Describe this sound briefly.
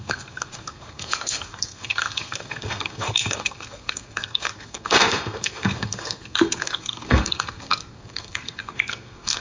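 Mini pig chewing a peppermint with its mouth open, a run of irregular crisp crunches and smacks.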